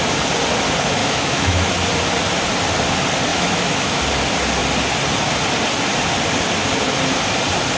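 Steady rushing of a small waterfall pouring into a pond, an even hiss of falling water.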